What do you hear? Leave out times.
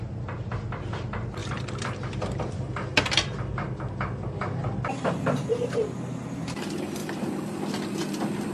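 Clinks, knocks and rustles from fish steaks and stainless-steel hotel pans being handled, in a string of short separate bursts.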